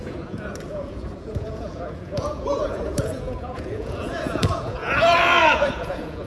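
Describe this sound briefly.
Distant players' voices across a football pitch, with several sharp thuds of the ball being kicked.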